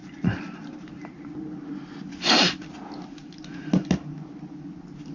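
A person's short, sharp breath through the nose about two and a half seconds in, over a faint steady hum, with a few light taps and clicks around it.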